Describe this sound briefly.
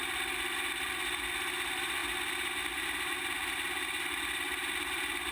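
Open-wheel dirt-track race car's engine running steadily at low revs, heard close up from on board.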